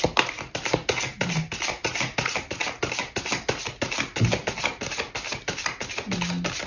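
A deck of tarot cards being shuffled by hand: a fast run of cards flicking and slapping against each other, about five to six clicks a second, that stops briefly near the end.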